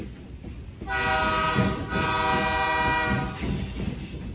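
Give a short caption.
Indiana & Ohio Railway freight train passing close by, its diesel locomotives rumbling and wheels clattering on the rails.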